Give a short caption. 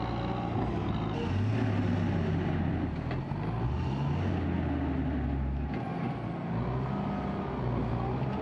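Ten-wheel dump truck's diesel engine running steadily.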